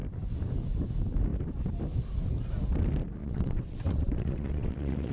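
Wind buffeting the microphone: a loud low rumble that rises and falls in gusts.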